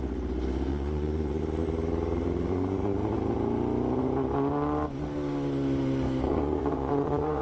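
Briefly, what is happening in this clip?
Kawasaki Ninja ZX-10R's inline-four with an Austin Racing titanium exhaust, heard while riding.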